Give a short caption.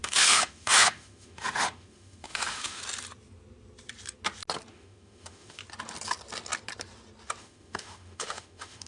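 A small metal spatula scraping cement mortar across ceramic tiles and pressing it into the joints between them: a run of irregular scrapes.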